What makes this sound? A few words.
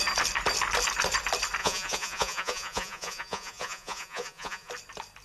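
hoofbeats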